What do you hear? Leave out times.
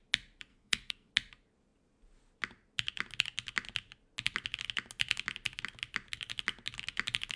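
Gasket-mounted gok 7V mechanical keyboard with an FR4 plate, plate foam and lubed, filmed Black Cherry Pie linear switches being typed on. A few separate key presses come first.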